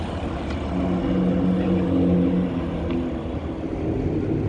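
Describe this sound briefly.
Several short clips of performance cars revving and accelerating past, with sudden cuts between them.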